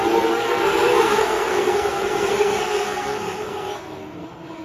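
A pack of topless modlite dirt-track race cars running under throttle, several engine notes overlapping and wavering in pitch. The sound fades about four seconds in as the pack pulls away.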